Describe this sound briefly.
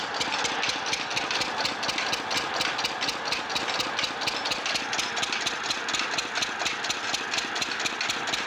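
Single-cylinder stationary diesel engine with twin flywheels running steadily at idle, an even beat of firing strokes.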